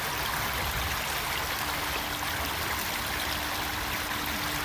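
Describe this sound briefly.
Creek water flowing steadily.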